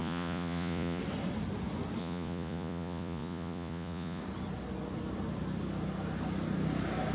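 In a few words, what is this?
ambient noise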